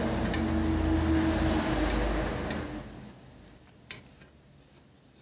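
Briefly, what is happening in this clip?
Screwdriver turning a bottle-cage screw into a bicycle frame's bottle boss.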